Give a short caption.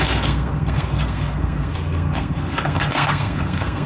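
Plastic packaging and nylon tote bags rustling and crinkling as they are handled and unpacked, in irregular bursts.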